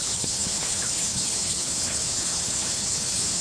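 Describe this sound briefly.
Steady high-pitched insect drone.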